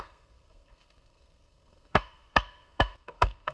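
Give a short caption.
Hatchet blows on wooden posts: sharp chops and knocks.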